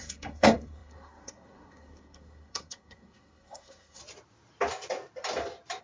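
Wire cutters snipping the stripped end off a 12-gauge black conductor at a breaker terminal: one sharp click about half a second in, followed by small ticks of the tool. Near the end, short scrapes of a screwdriver on the breaker's terminal screw.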